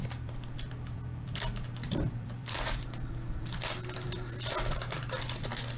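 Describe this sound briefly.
Foil wrapper of a Panini Prizm baseball card pack being torn open and crinkled by gloved hands: a series of crackling rustles.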